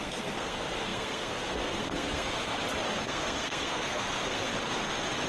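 Steady rushing of a shallow rocky creek running beside the trail, with a few light clicks scattered through it.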